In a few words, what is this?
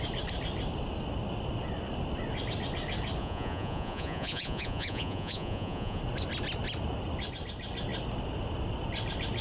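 songbird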